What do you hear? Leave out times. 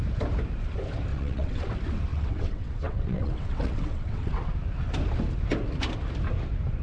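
Wind buffeting the microphone on a small aluminium boat, with scattered sharp knocks and clunks.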